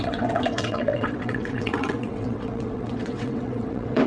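Thick coconut-milk mixture pouring from a plastic measuring cup into a plastic bag, over a steady low hum. About four seconds in, a sharp knock as a metal ladle strikes the enamel pot.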